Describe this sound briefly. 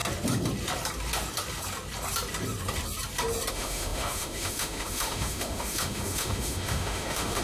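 Wire whisk stirring a milk, sugar, flour and starch mixture in a stainless steel pot, its wires ticking and scraping against the pot in quick, irregular clicks. The whisking breaks up lumps in egg-free pastry cream.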